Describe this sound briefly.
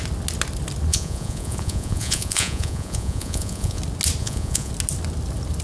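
Wood fire burning in a fireplace grate, crackling with irregular sharp pops from the logs over a steady low rumble of flames.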